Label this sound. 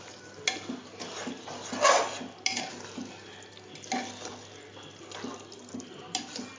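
spoon stirring pot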